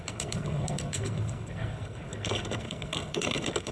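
Quick light clicks and taps of small acrylic paint tubes and their caps being handled: a run of clicks in the first second, then two denser clusters in the second half.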